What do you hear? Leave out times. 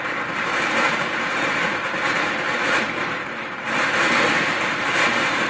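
Colour fountain firework burning on the ground.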